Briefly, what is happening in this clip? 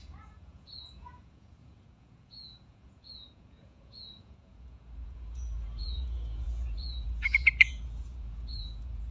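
Yellow-vented bulbul (trucukan) calling.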